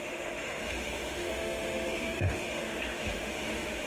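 Tap running steadily into a bathroom sink, with one short knock about two and a half seconds in.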